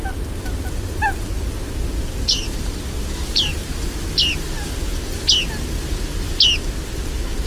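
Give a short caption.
Bearded reedlings calling.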